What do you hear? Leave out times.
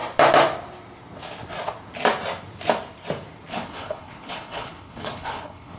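Kitchen knife slicing green bell pepper into strips on a plastic cutting board: irregular knocks of the blade through the pepper onto the board.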